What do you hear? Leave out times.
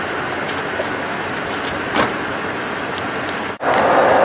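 A vehicle's engine idling steadily.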